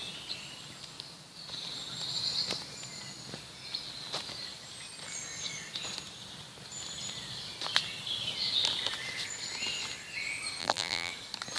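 Small birds singing and twittering in short repeated phrases, with footsteps on a garden path heard as scattered clicks, two of them sharper in the second half.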